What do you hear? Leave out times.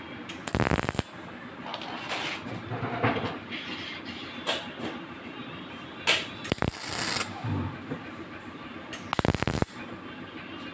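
Electric arc welding on stainless steel tube.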